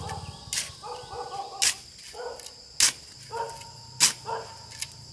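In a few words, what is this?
hand tool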